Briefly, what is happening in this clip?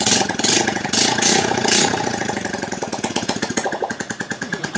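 Honda Absolute Revo's 110 cc single-cylinder four-stroke engine running with no exhaust pipe fitted, a loud open-port idle of rapid, even firing pulses.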